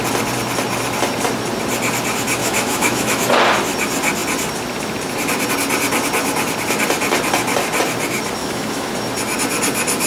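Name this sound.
coloured pencil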